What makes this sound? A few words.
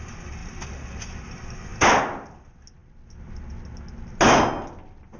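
pistol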